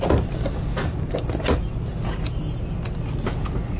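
Trading cards handled by hand: a sharp click of card stock just after the start and another about a second and a half later, with a few lighter ticks between and after as the cards are flipped and set down.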